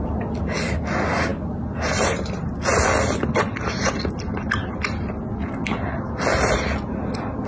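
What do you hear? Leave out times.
A person slurping and chewing food from spicy broth.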